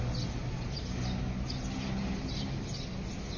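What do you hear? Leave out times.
Street traffic, with motorcycles passing close by.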